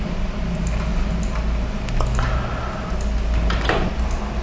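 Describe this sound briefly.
Computer mouse clicks and a few keyboard keystrokes, scattered and irregular, over a low steady hum.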